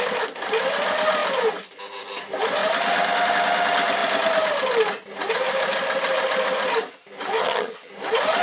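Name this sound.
sewing machine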